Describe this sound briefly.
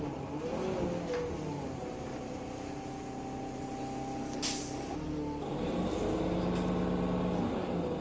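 Cummins ISB6.7 six-cylinder diesel and Voith automatic gearbox of a Solaris Urbino 10 city bus, heard from inside the passenger cabin while driving. The engine pitch rises and falls several times as it accelerates and eases off.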